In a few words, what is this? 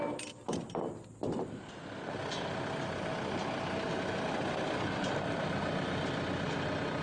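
tractor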